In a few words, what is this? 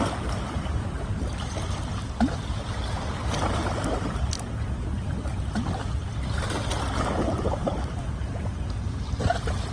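kayak paddle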